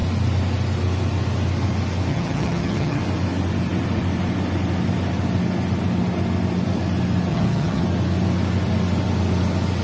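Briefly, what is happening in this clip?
Shin Nong compact rice mill running steadily while milling, its single-phase electric motor humming under a steady hiss of grain streaming through the machine and down the outlet chute.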